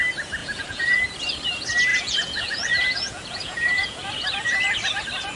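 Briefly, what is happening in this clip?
Many small birds chirping and twittering together.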